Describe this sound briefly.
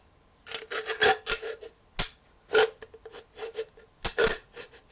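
Thin aluminium drink can being handled, bent and torn by hand: irregular clusters of sharp metallic crackles and clicks.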